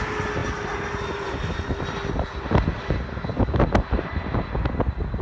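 Bombardier CRJ regional jet on final approach passing low overhead, its rear-mounted turbofans giving a steady jet roar with one slowly falling tone. About two seconds in this gives way to gusty wind buffeting the microphone, with fainter jet noise underneath.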